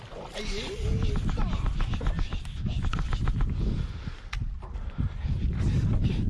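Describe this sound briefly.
Water splashing as a hooked fish thrashes at the surface and is scooped into a landing net beside a boat.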